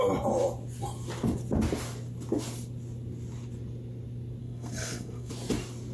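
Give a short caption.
Play-wrestling on a carpeted floor.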